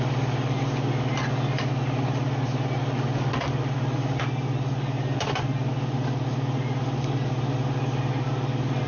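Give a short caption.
Steady low mechanical hum, like a workshop motor or extraction fan running.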